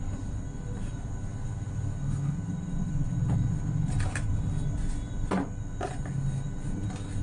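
Pizza dough being flipped and worked by hand on a floured surface: soft handling noise with a few light knocks, the sharpest about two-thirds of the way through, over a low steady hum.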